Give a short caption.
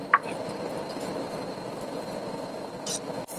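Cooking liquid bubbling and simmering in a cast-iron pot as it comes back to the boil.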